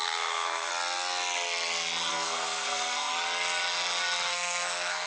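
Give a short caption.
The 100cc gasoline engine and propeller of a large radio-controlled aerobatic model airplane running hard as the plane pulls out of a nose-up hover and climbs away.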